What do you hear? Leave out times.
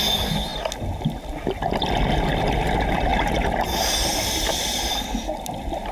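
A scuba diver breathing through a regulator underwater.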